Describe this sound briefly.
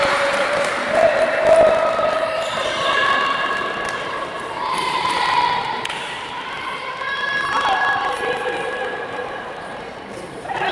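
Indoor handball match: the ball bounces on the wooden court while players' and spectators' voices call out and echo in the hall.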